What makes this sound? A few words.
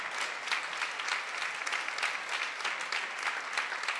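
crowd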